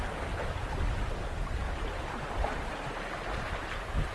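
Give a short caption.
Waterside ambience of waves washing and wind on the microphone.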